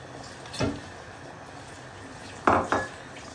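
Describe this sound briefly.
Five or so short knocks and clinks of kitchenware as a glass bowl of chopped chillies and coriander is tipped and tapped over a cooking pot.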